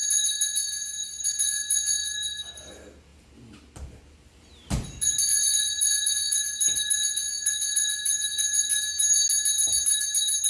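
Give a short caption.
Brass hand bell shaken rapidly and without pause, a bright steady ringing.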